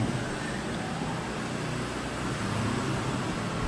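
Steady rushing background noise with a low rumble, of the kind passing road traffic makes, swelling slightly toward the end.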